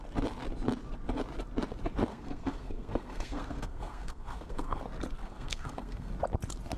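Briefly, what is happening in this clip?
Close-miked biting and chewing of a frozen chocolate-coated ice pop: repeated crisp, crunchy bites through the hard frozen shell, with chewing between them.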